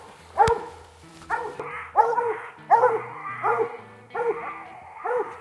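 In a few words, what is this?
dog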